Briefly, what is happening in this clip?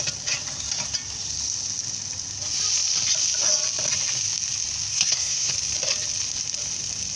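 Egg fried with chopped tomatoes and pepper sizzling in oil in an aluminium pan.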